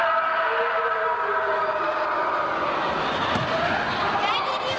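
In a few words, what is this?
voices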